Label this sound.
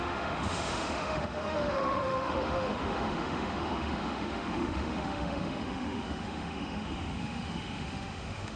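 tram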